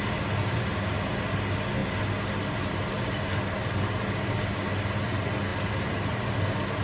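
Vegetables cooking in a frying pan on the stove, a steady hiss with a low hum underneath.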